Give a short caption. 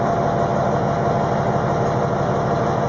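Diesel rail vehicle engine running steadily, heard from inside the driver's cab.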